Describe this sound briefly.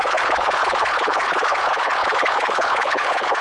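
End of a hard acid techno mix.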